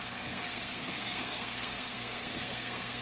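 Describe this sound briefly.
Chicken frying in hot grease inside a closed pressure cooker.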